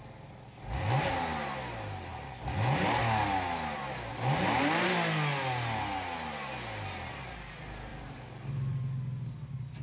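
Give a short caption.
Porsche 986 Boxster flat-six engine revved in a series of throttle blips through a Soul valved muffler bypass exhaust.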